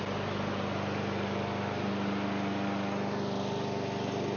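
Mountfield petrol lawnmower's single-cylinder four-stroke engine running steadily, just after start-up.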